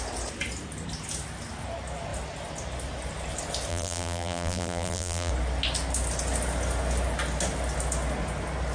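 Water dripping in a small tiled bathroom: scattered sharp drips over a low, steady background.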